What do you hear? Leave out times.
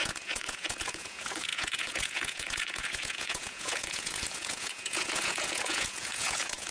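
Staples being pried out of the underside of a motorcycle seat with a flat screwdriver: a dense, irregular run of small clicks and snaps, with the vinyl seat cover crinkling as it is worked loose.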